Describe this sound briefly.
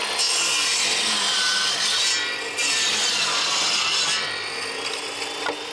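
Table-mounted power saw with a narrow blade cutting through a wooden block, sawing out a square cricket-bat handle. The saw runs without a break, with louder stretches as the blade bites into the wood.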